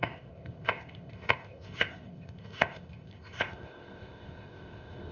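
Chef's knife slicing raw peeled potatoes on a wooden cutting board: seven sharp knife strikes on the board, a little under one a second, ending about three and a half seconds in.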